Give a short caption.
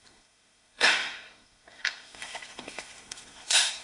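Irregular sharp plastic clicks and taps from a car wing mirror being taken apart by hand with a screwdriver, as the small toothed cog holding the mirror glass is turned to free the glass. A few louder snaps stand out among the lighter ticks.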